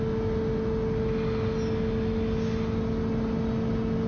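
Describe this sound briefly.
Fishing trawler's deck machinery and engines running with a loud, steady hum, with a few sharp knocks now and then.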